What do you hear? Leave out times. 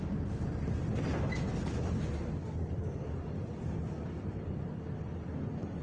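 Cabin noise of a moving MAZ-105 articulated city bus: engine hum with tyre and body noise.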